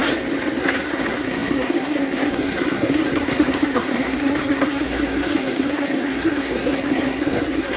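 Water running steadily through a small recirculating sluice box and splashing as a gold pan is rinsed into it, over the steady hum of the box's battery-powered water pump.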